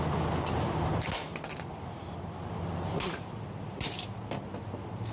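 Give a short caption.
Pieces of a smashed Samsung Galaxy smartphone knocking and clicking against a concrete patio as they are handled.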